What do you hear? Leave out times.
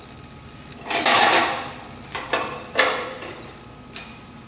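A steel clean-out cover plate and its screws being handled with a screwdriver against the cook stove's steel body.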